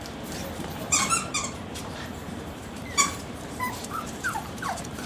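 Small dogs whimpering and whining in a few short, high-pitched calls, the last ones brief and falling in pitch.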